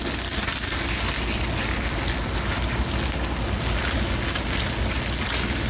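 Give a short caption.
Chicken and sausage sizzling over the open flames of a charcoal kettle grill, with grease dripping onto the coals and flaring into a grease fire. A steady sizzling hiss swells a few times, with a few sharp clicks.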